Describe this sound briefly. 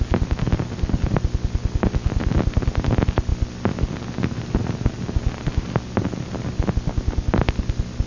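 Steady mains hum under a constant, irregular crackle of clicks and pops: the surface noise of a worn 1970s film soundtrack.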